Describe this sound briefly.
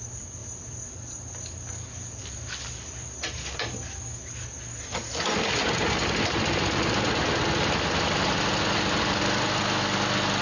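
Craftsman lawn mower's Briggs & Stratton flathead engine, cold, pull-started.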